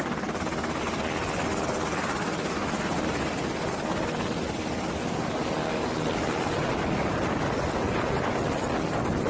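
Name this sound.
helicopter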